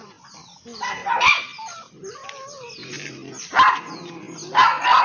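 Dog barking in short, loud bursts about a second in, near four seconds and again around five seconds, with birds chirping faintly between barks.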